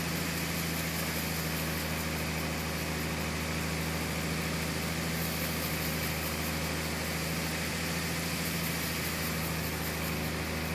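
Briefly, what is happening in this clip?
Large vertical band sawmill running under load as it cuts lengthwise through a big dried tamarind log: a steady low machine hum with the even hiss of the blade in the wood.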